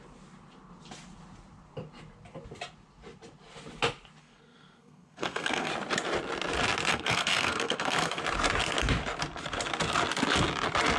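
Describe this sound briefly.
Cardboard box and clear plastic blister packaging being handled: irregular crinkling and rustling with many sharp clicks as a vinyl Funko Pop figure is unpacked from its plastic insert.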